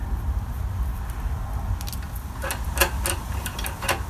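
Light, irregular clicks and taps of small metal parts being handled: a motorcycle rear indicator's threaded stem and nut knocking against its mounting bracket as the indicator is offered up, starting about halfway through, over a low steady hum.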